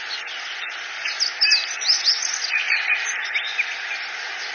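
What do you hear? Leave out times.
Oriental reed warblers singing.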